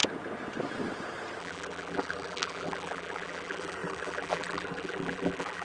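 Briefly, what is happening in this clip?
A vehicle's engine idling steadily.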